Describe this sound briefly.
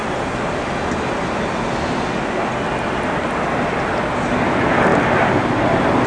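Jet engines of a Boeing 737 climbing out after takeoff.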